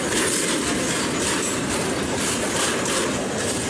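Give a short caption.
TGM6A diesel-hydraulic shunting locomotive approaching and passing with a short freight train.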